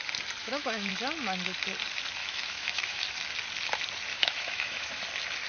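Chicken pieces sizzling in a steel pan on a gas stove, a steady faint frying hiss, with a couple of light spoon clinks a little past the middle.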